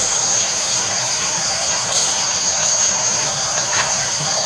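Steady high-pitched drone of insects in the forest, a constant shrill whine, with a few faint clicks about halfway through and near the end.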